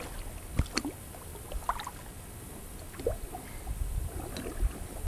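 Kayak paddle strokes: the blades dipping and splashing in calm water, with scattered light knocks and drips.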